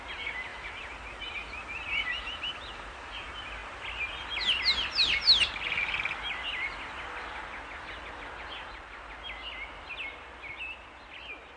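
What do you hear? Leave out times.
Birds chirping and calling in quick series over a steady background hiss of outdoor ambience.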